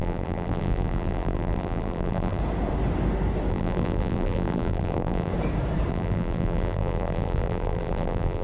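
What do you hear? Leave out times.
Running noise of a Vande Bharat electric train heard from inside the coach at speed.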